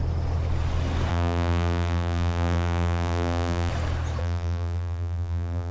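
Steady wash of sea water like gentle surf, over a constant low hum, with a few faint short high chirps in the middle.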